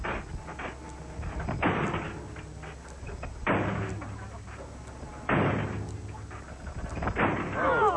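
A seat-belt 'Convincer' crash sled slamming to a sudden stop at the foot of its ramp in a simulated six-mile-an-hour crash: a series of loud thuds about two seconds apart, each dying away over about a second.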